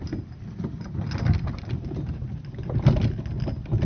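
Portable RV waste tote tank being pulled on its small wheels over dirt and gravel: an irregular rumble of rolling wheels with the plastic tank and its handle rattling and knocking.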